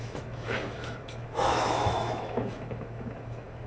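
A person breathing out audibly once, a soft breathy swell a little after one and a half seconds in, lasting under a second. Otherwise faint room noise with a low steady hum.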